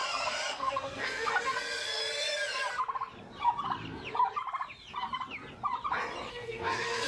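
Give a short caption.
Domestic tom turkey gobbling in several loud, warbling bursts, with other farmyard fowl clucking and calling steadily around it.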